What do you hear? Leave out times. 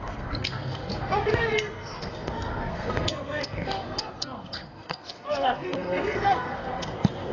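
Footballers shouting and calling to each other during play, with sharp thuds of the ball being kicked scattered through.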